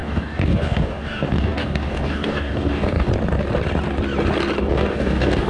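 A small boat's motor humming steadily, with scattered knocks and a loud thump about half a second in.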